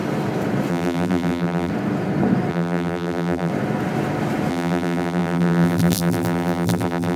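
Steady engine and road noise heard from inside a moving car. A few short, sharp clicks come near the end.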